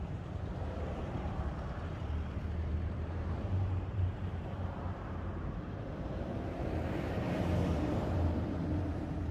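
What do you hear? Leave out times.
Road traffic: cars passing one after another on a city junction over a steady low engine rumble.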